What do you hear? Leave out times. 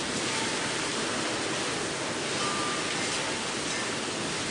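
Heavy thunderstorm rain pouring down steadily, driven by strong wind.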